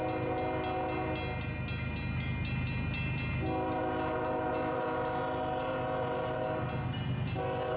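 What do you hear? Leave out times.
Union Pacific lead locomotive, a GE ES44AC, sounding its horn in the grade-crossing pattern: two long blasts, a short one, and a final long one, over the rapid ringing of the crossing bell.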